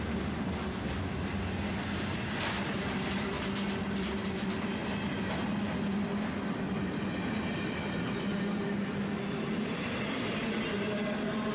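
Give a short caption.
Double-stack intermodal freight train's well cars rolling past close by: steel wheels running on the rails in a loud, steady rumble with a low hum underneath.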